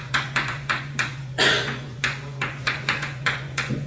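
Chalk tapping and scratching on a chalkboard while words are written: a quick run of sharp taps, about four a second, with one longer, louder stroke about one and a half seconds in.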